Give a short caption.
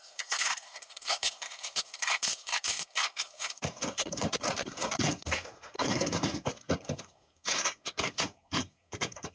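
A hand pop-rivet gun fastening galvanized sheet-metal body panels, making rapid sharp metallic clicks in quick irregular runs.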